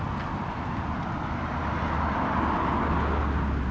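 Road traffic on a highway, swelling to its loudest about three seconds in as a vehicle passes, over a steady low rumble.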